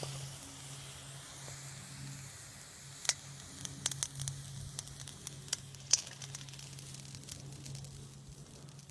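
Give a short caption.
A propane torch burner runs in a bucket furnace with a steady low rumble, while a metal skimmer scrapes and knocks against the crucible.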